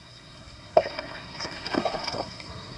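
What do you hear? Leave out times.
A container of water and young silver crucian carp being tipped into a clear acrylic tank: a sharp knock.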